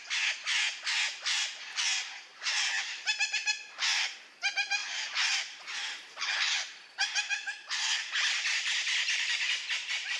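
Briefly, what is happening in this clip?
Parrot squawking.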